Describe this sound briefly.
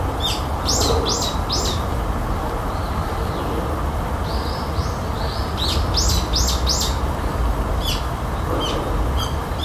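Small birds calling in the trees.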